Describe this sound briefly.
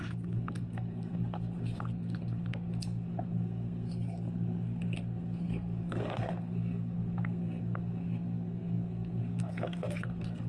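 A plastic snack bag crinkling and rustling in short, irregular bursts as hands open it and reach in among puffed crackers. A steady low hum runs underneath.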